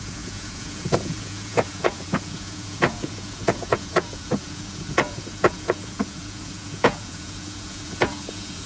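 Kitchen knife chopping a vegetable on a plastic cutting board: about twenty sharp, irregular knocks, starting about half a second in.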